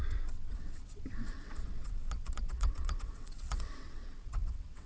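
Computer keyboard and input clicks: an irregular run of quick sharp clicks, thickest in the middle, with a few dull low thumps.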